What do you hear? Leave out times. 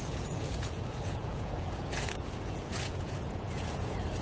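Plastic wrap crinkling in several short, faint crackles as it is peeled off a skein of dyed wool yarn, over a steady low background hum.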